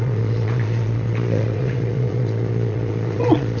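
A steady low hum with a few faint, steady higher tones over it, ending in a short gliding sound near the end.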